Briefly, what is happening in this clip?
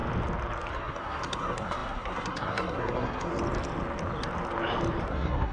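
Wind rushing over a bicycle-mounted action camera's microphone while riding along a city street, with a steady deep rumble, scattered clicks and rattles from the road, and passing car traffic.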